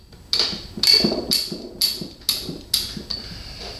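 Ratchet wrench with a 6-point socket working on a rusty cylinder head nut. It gives a sharp metallic click with a short ring about twice a second, and the clicks stop a little over two and a half seconds in.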